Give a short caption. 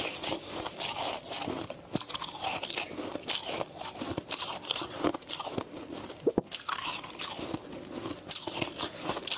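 Crunching of snowy freezer frost: gloved hands scooping and squeezing the powdery frost, and bites and chewing of packed frost, in a dense run of irregular crunches.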